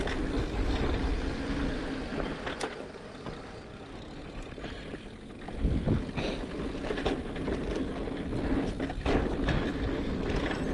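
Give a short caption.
YT Decoy mountain bike ridden along a dirt trail: steady tyre and riding noise with rattles and knocks, heard through a helmet chin-mounted camera.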